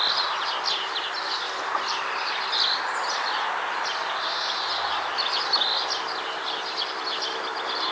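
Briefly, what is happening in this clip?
Small birds chirping: many quick, high chirps in close succession, over a steady rushing background noise.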